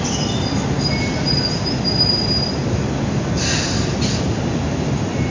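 Hong Kong Light Rail car pulling away: a steady low running rumble, with a faint high wheel squeal from about a half to two and a half seconds in. Two short hissing bursts come near three and a half seconds in.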